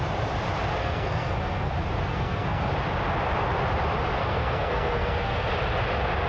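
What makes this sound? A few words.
jet airliner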